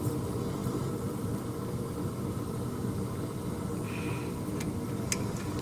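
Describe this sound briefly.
A steady low rumble throughout.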